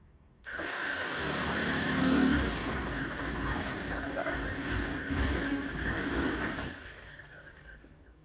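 Corded reciprocating saw running and cutting into the cross member behind the grille opening. It starts about half a second in, its motor whine climbing and then dropping as the blade bites, and stops about six and a half seconds in.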